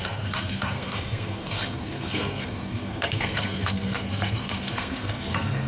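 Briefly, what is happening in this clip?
Hands pressing and patting a breadcrumb-coated potato tikki into shape, with soft crumb rustling and scattered light clicks.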